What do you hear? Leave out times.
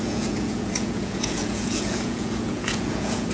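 Baseball trading cards handled and flicked through one at a time, making scattered short clicks and snaps of card stock sliding against card, over a steady low hum.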